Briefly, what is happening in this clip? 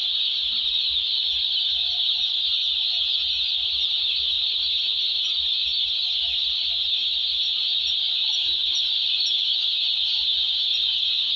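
Hundreds of day-old broiler chicks peeping all at once in their delivery crates: a steady, dense, high-pitched chorus with no let-up.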